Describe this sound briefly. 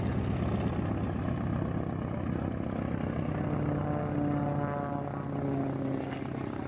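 Single-engine propeller aerobatic plane running at high power on a low, fast pass.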